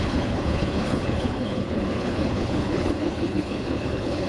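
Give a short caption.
Norfolk Southern freight train passing close by.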